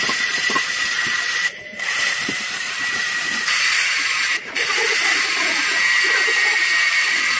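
Homemade mini engraving drill, a small salvaged DC motor in a PVC pipe housing with a brass chuck, running with a steady high whine while its fine bit scratches into steel. The sound cuts out briefly three times.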